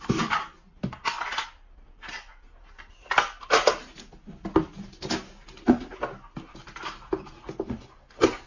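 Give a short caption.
Irregular knocks, scrapes and rustles of small cardboard boxes and packing tape being handled.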